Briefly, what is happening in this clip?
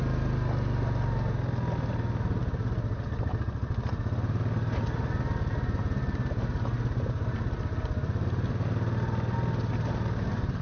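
Quad bike engine running steadily as it climbs a rocky scree track.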